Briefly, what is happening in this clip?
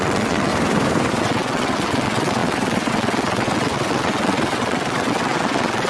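Marine Corps CH-53 heavy-lift helicopter running on the ground, its rotor and turbine noise loud and steady.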